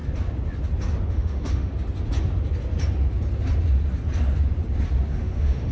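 CSX freight train's boxcars rolling past: a steady low rumble with repeated sharp clacks of steel wheels on the rails.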